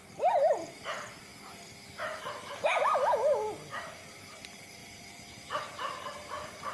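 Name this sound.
dog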